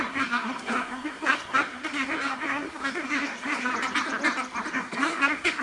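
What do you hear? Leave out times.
A flock of 40-day-old domestic ducks quacking without pause while they feed, with many short clicks of bills pecking at the food.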